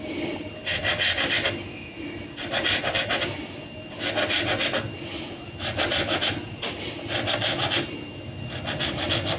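Knife blade drawn through a sheet of rolled dough, cutting slits in it: six short rasping strokes, about a second and a half apart.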